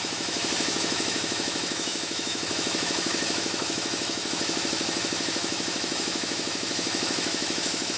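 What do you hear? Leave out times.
Sawmill saw machine running steadily while cutting a mahogany plank fed through by hand, a continuous loud mix of motor hum and sawing noise.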